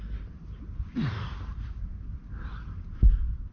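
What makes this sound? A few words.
heavy ball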